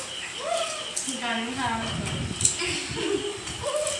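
Voices of several young people, with short rising exclamations and some low rustling noise, during a pani puri eating challenge.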